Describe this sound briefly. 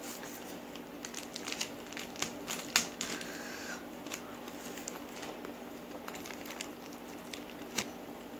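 Close-up eating sounds: chewing and biting of chicken in green chili sambal with rice and raw vegetables, eaten by hand, with scattered clicks and crinkles of a paper liner as food is picked up. A steady low hum runs underneath.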